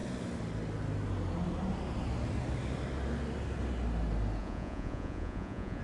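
Low vehicle rumble with a few low droning tones, swelling to its loudest about three and a half seconds in and then easing off.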